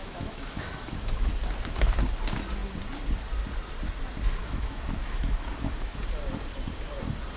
Crete, Samaria Gorge - sheep afternoon
a herd of sheep grazing in the scorching afternoon